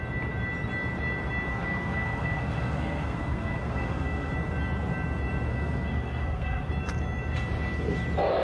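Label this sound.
train horn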